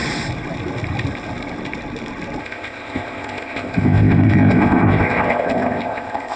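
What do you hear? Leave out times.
Scuba diver breathing through a regulator underwater.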